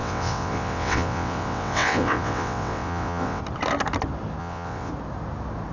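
A single sharp crack about half a second in, then the Sako S20's bolt being worked: a quick run of metallic clicks as the bolt is lifted and drawn back about one and a half seconds in, and another as it is pushed forward and locked down about three and a half seconds in.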